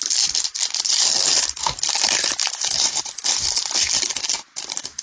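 Foil wrapper of a Topps Chrome MetaZoo trading card pack being torn open and crinkled by hand: a dense crackle that stops about four and a half seconds in, followed by a couple of short crinkles.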